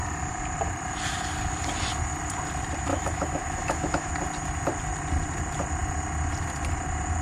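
Small spinning reel being wound in after a cast, with light, rapid clicking about two and a half to four and a half seconds in. A steady low rumble runs underneath.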